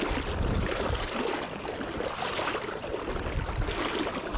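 Steady rush of shallow river current flowing around the wading angler, with wind buffeting the microphone as a low, uneven rumble.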